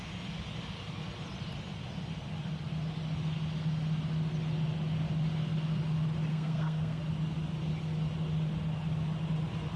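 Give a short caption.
An EVA Air Airbus A321 jet airliner's engines running at taxi power as it taxis past and turns onto the runway.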